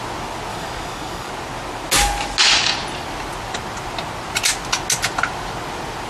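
A .22 Daystate Huntsman Regal pre-charged pneumatic air rifle firing once, a short sharp crack about two seconds in, with a second sharp crack about half a second after it. A couple of seconds later comes a quick run of about five metallic clicks as the bolt is cycled to chamber the next pellet from the magazine.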